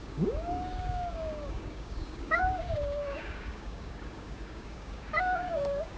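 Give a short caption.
Cat yowling.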